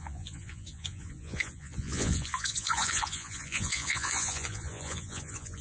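Shallow muddy water sloshing and trickling, with small splashes as a stick is moved through it among twigs and floating weed. Scattered light clicks run through it, with a slightly louder slosh about two seconds in.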